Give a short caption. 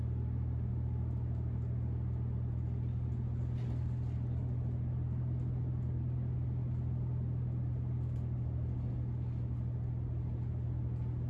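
Cabin sound aboard a New Flyer XDE60 hybrid articulated bus: its Cummins ISL9 six-cylinder diesel runs under way with a steady low drone.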